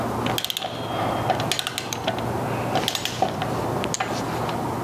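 Ratchet wrench clicking in short runs, a few clusters a second or so apart, as the steel brake disc rotor bolts on a motorcycle front wheel are run down to snug one after another.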